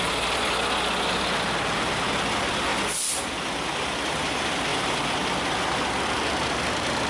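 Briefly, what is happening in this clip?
Diesel semi-truck engines idling, a steady low hum under constant background noise.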